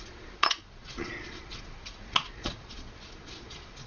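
Raw diced chicken thigh being tipped from a bowl into a non-stick frying pan and pushed about, with a few sharp clicks and knocks of bowl and utensil against the pan, the loudest a little under a second in.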